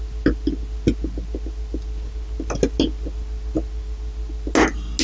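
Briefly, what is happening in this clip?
Scattered light clicks and taps of tweezers and a small metal pry tool on a smartphone's main board as coaxial antenna cable connectors are popped off.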